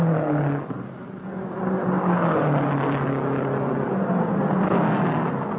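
Racing car engines at speed, swelling loud twice as cars go by, the engine note dropping in pitch as the first one passes about a second in.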